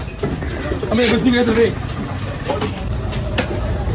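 A heavy knife chopping through fish onto a wooden log block, with two sharp chops, about a second in and near the end. A man's voice calls out briefly around the first chop.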